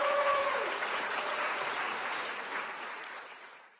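Applause with a few short whistles in the first second, fading out near the end.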